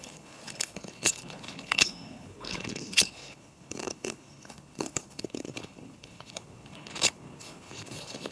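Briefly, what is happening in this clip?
Small steel watchmaker's tools clicking and scraping against the parts of a vintage Tudor Oyster wristwatch as it is taken apart: irregular sharp clicks with short scraping bursts.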